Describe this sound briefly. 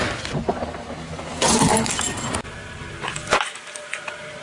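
Car tyre rolling over plastic toys and sweet packets on asphalt, crushing them.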